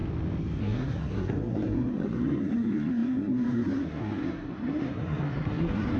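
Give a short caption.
Motocross bike engine heard from the rider's helmet, revving up and falling back again and again as it accelerates and shifts through the gears, over a steady rush of wind.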